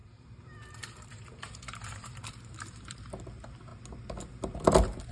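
A cat meowing, with a doorknob being handled: small clicks throughout and two loud knocks near the end.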